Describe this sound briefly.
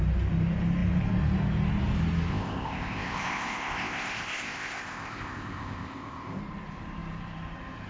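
Street traffic: cars passing.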